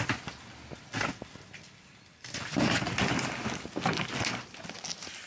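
Cardboard box and plastic pigeon perches being handled: scattered rustles and knocks, the loudest knock about two and a half seconds in.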